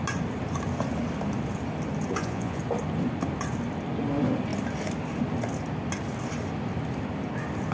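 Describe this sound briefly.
Metal spoon tossing coated zucchini sticks in a stainless steel bowl: soft wet squishing and scattered light clicks and scrapes of metal on the bowl, over a steady background hiss.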